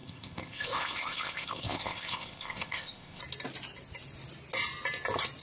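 Water poured from a small clay cup onto ground herb paste in a cloth-lined plastic strainer, trickling and dripping through into a steel bowl below, as the paste is strained. A single sharp knock about three-quarters of the way through.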